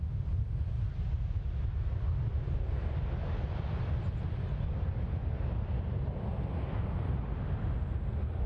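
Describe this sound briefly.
Boeing 737-800's CFM56 jet engines at takeoff power, a deep steady roar as the airliner climbs away.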